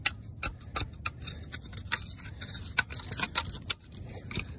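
A steel rod jabbing and scraping inside a Wisconsin V4 engine's cylinder bore, chipping out a piston corroded to crumbling grey debris with rust and sand. It makes a rapid, irregular run of metallic clicks and gritty scrapes.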